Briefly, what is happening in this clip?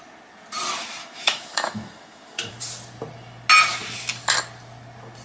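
Clinks and knocks of a cup and utensils against a stainless steel pot as a cup of sugar is tipped into cooked strawberries, about eight short strikes spread out.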